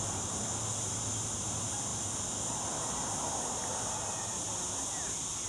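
A steady high-pitched hiss runs on without change, with faint distant voices underneath.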